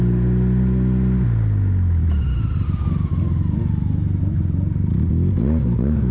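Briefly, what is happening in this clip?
Arctic Cat 1100 Turbo snowmobile's turbocharged three-cylinder four-stroke engine running under throttle on a trail ride.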